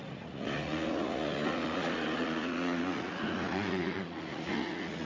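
Several dirt bike engines revving as the bikes ride through a turn on a motocross track, their pitch rising and falling with the throttle and overlapping one another. The sound gets louder about half a second in.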